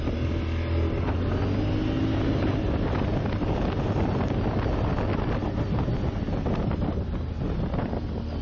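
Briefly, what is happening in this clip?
ATV engine running steadily under way, a loud low drone.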